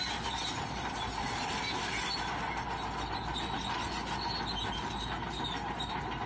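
Crawler bulldozer at work, its steel tracks giving a continuous metallic clatter under the engine's steady running.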